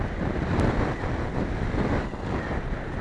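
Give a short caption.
Airflow buffeting the microphone of a camera riding on a light thermal glider in flight: a loud, steady rush of wind noise that surges and eases in gusts, with a few faint ticks.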